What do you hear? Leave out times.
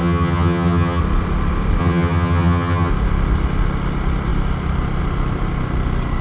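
Husqvarna Svartpilen 401's 399cc single-cylinder engine running under way, with wind noise.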